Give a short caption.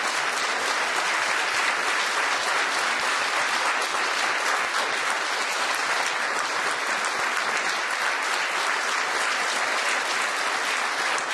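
Large audience applauding steadily, a dense wash of many hands clapping.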